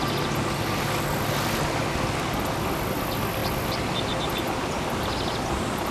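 Steady outdoor background noise, with a few faint, short, high-pitched ticks or chirps near the start and again around three and a half to four and a half seconds in.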